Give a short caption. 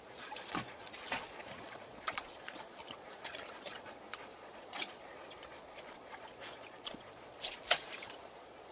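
A dog wading in a shallow water-filled concrete tub.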